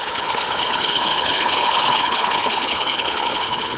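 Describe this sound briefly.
Small 16mm-scale live-steam garden-railway locomotive and its coaches running past.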